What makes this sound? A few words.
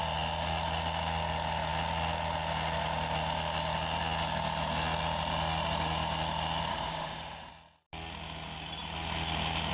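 truck engine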